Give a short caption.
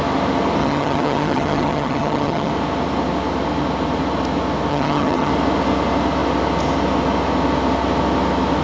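Mecof CS8 bed milling machine running under pendant control.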